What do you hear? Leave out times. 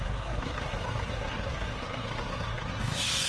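Loaded Hoa Mai logging truck's diesel engine running hard as it strains to climb out of deep mud.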